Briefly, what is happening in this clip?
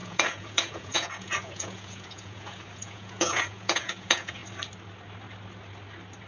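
A steel spoon scraping and clinking against a metal kadai as fried onion slices are lifted out of hot oil, which sizzles.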